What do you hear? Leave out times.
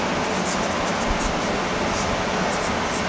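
Dry-erase marker writing on a whiteboard.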